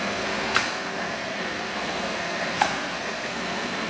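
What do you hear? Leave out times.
Machinery of a plastic pipe production line running with a steady hum and several fixed whining tones.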